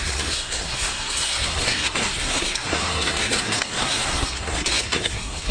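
Boat at sea: a steady rush of wind and water with a low rumble underneath.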